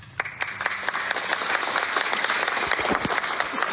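Audience applauding: a dense patter of clapping that swells up about half a second in and then holds steady.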